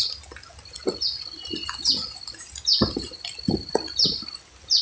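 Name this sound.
animal call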